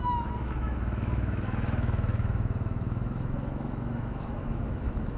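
Motorcycle engine passing close by, its rumble swelling to the loudest about one and a half to two and a half seconds in and then fading, over general street noise.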